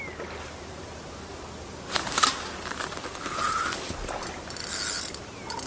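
A sudden loud rustle and knock as the rod is struck, then a fishing reel clicking and whirring as a hooked fish pulls against the rod.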